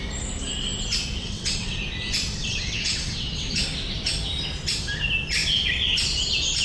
Forêt de Corsuet, Aix-les-bains France - Tempo pic.
Près d'un nid de pic concert d'oiseaux en forêt de Corsuet.